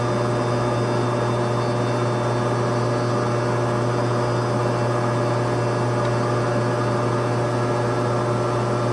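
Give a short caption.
Low, steady electrical mains hum with a faint hiss, unchanging throughout.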